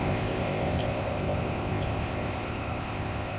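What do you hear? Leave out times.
Shantui crawler bulldozer's diesel engine running steadily under load as it pushes dirt, its drone slowly fading as the machine moves away.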